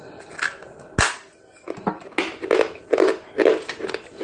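A chunk of chalk is bitten off with one sharp, loud snap about a second in, then chewed in a run of crunches about two a second.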